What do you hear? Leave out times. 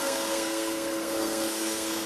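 Steady mechanical hum of a running ANAYAK bed-type milling machine and its auxiliary units, made of several steady tones.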